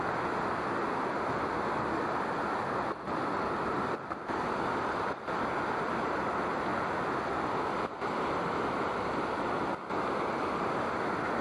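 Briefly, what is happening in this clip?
Steady rushing of running water, with brief dips in level now and then.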